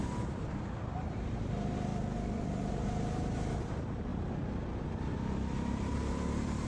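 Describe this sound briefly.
Onboard sound of a go-kart's engine under way, its pitch climbing as it speeds up and dropping again as it slows, over and over lap after lap.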